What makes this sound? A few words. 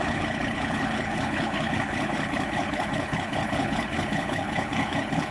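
diesel engine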